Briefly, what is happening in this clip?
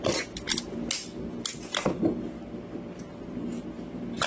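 Gloved hands stuffing a hollowed-out eggplant with rice filling over a plastic tub: scattered clicks, knocks and soft handling noises. A steady low hum runs underneath.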